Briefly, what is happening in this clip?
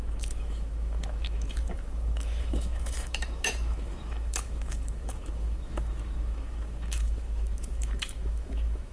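Close-miked chewing and crunching of crisp fried food, with irregular sharp crunches scattered throughout over a steady low hum.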